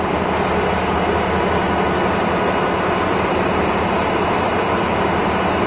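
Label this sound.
train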